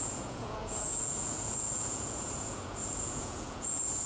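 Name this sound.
insect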